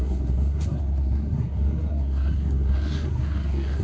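1967 Morris Mini 850's 848 cc A-series four-cylinder engine idling steadily, warm from a run.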